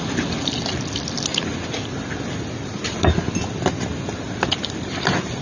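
Liquid poured from a glass onto figs in a plastic bowl, trickling for about two seconds. Then one sharp knock, followed by a few lighter clicks of a metal spoon against the bowl as the figs are stirred.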